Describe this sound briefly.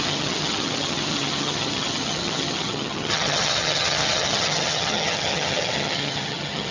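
Whitewater cascade pouring over boulders into a plunge pool: a steady, dense rush of falling and churning water.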